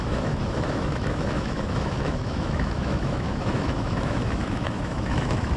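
Steady rumble of a hard-shell wheeled suitcase rolling over sidewalk paving, mixed with city street traffic.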